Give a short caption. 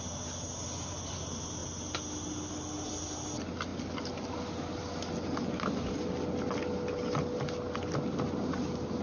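Metal spoon scraping and tapping against the sides of a plastic tub as flour is stirred into olive oil and water, a run of irregular clicks and knocks.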